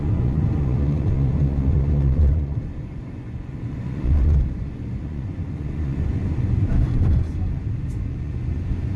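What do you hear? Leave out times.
Low, steady road and engine rumble heard inside a moving car's cabin.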